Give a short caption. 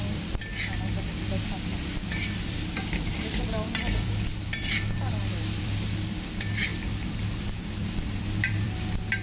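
Paneer cubes shallow-frying in ghee on a tawa, sizzling steadily.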